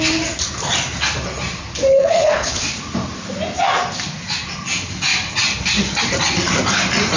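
A pug whimpering and giving short yips, with a run of quick sharp taps in the second half.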